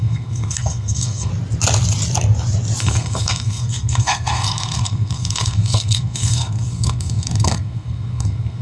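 Rustling, crinkling and small clicks of small toy boxes and packaging being handled, with one sharp click about three and a half seconds in. The handling stops about seven and a half seconds in, over a faint low hum.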